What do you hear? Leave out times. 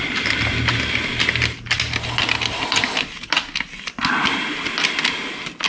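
Hand screwdriver working a screw in a plastic throttle-by-wire accelerator pedal: irregular small clicks and scraping of metal on plastic as the pedal is handled.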